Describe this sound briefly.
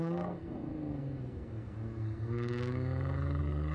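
A Genesis car accelerating hard away from the lot.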